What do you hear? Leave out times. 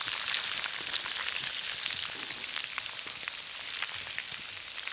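Breaded spruce grouse cutlets shallow-frying in hot oil in a skillet.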